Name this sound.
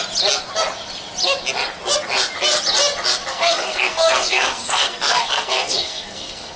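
flamingo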